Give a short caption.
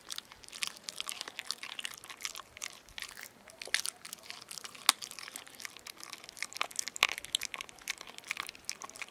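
Landseer Newfoundland puppy chewing a raw chicken leg, bones and all: wet gnawing with irregular sharp crunches and bone cracks, close to the microphone.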